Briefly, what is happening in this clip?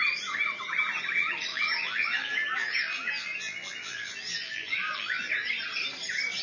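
Many caged white-rumped shamas (murai batu) singing at once in a contest: a dense, unbroken tangle of overlapping whistles, rising and falling glides and rapid chattering phrases.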